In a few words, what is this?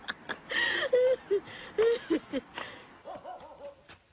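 human voice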